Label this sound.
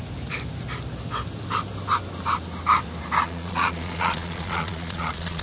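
dog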